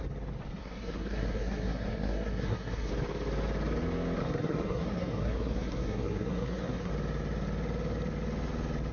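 Motorboat engine running under way, growing louder about half a second in and shifting in pitch about three and a half seconds in.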